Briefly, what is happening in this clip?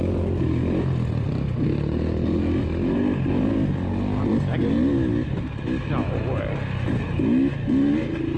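KTM 300 XC two-stroke single-cylinder dirt bike engine heard from on the bike, revving up and dropping back over and over as the throttle is opened and closed.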